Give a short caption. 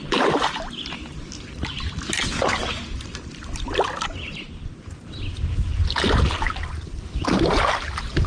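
A hooked bowfin splashing and thrashing in shallow creek water as it is fought on a fly rod.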